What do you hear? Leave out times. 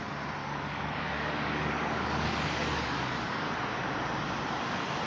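A motor vehicle driving past on the street.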